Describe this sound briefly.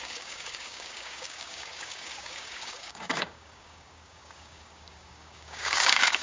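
LiquidArt pondless fountain running, water flowing out of the top of its faux rocks and trickling down over them in a steady splashing.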